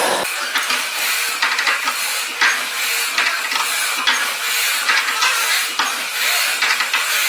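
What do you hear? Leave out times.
1895 Worth McKenzie triple-expansion steam engine running, with a steady hiss of steam and a continuous run of clicks and knocks from its moving parts, before the condenser vacuum is turned on.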